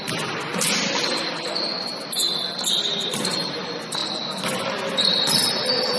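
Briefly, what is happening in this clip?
Basketball shoes squeaking on a gym court.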